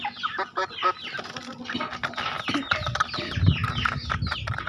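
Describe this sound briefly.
A group of three-month-old Bangkok game chickens calling continuously with quick, falling cheeps while they feed.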